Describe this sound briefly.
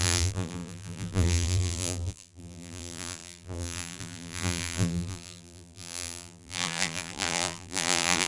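Crinkly material being handled at close range: rustling and tearing in two stretches.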